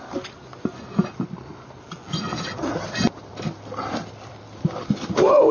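Scattered knocks and rubbing as a tire is handled and pushed down onto a steel wheel by hand. A loud, strained grunt of effort comes near the end.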